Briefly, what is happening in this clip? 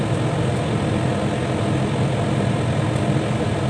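A covered pot of curry boiling on the cooker: a steady bubbling rumble.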